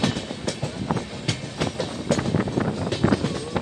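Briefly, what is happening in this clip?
Passenger train coaches running along the track, heard from an open window of the moving train: a steady rumble of wheels on rail with frequent irregular clicks and knocks as the wheels clatter over the track.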